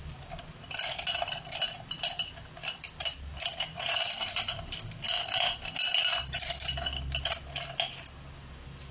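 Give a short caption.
Wooden colored pencils clinking and clattering against each other and against a ceramic pencil pot as a hand rummages through them.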